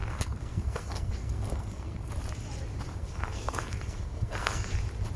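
Footsteps crunching on dry dirt and grass, as a string of irregular short clicks over a steady low rumble.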